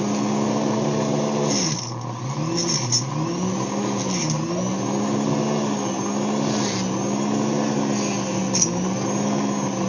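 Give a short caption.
Flexible-shaft rotary tool running, its motor pitch sagging briefly again and again as the bit is pressed against the alternator rotor to grind off the adhesive beside the winding.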